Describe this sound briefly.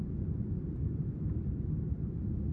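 Steady low rumble inside the cabin of a Boeing 787-9 taxiing on the ground: the engines running at low taxi thrust, heard through the fuselage, with the landing gear rolling over the taxiway.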